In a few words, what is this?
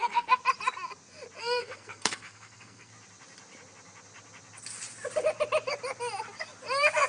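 baby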